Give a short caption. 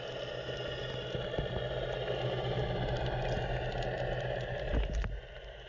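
A passing boat's motor and propeller heard underwater: a loud, steady drone over a low hum.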